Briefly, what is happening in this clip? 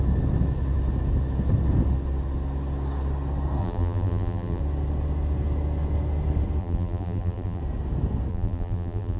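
Kawasaki ZZR 1400 inline-four motorcycle engine running at a steady cruise on the road. Its note holds even.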